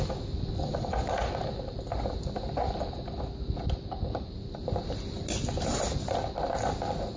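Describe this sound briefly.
Small plastic clicks, scrapes and rattles of a toy screwdriver turning a plastic screw into a wheel of a take-apart toy truck.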